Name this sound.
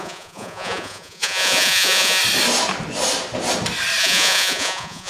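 drywall tool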